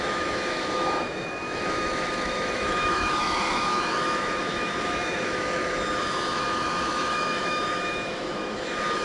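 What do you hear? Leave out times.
Handheld corded electric leaf blower running steadily, with a high motor whine over the rush of air. The rush swells and shifts as the nozzle is swept across the roof shingles, blowing off fallen maple seeds.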